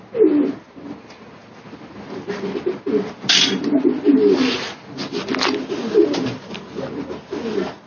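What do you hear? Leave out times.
Domestic pigeons cooing over and over, several birds overlapping in low, wavering calls, with a few short sharp noises among them.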